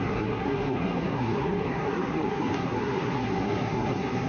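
Singapore Downtown Line MRT train in motion, heard from inside the carriage: a steady rumble with a constant hum.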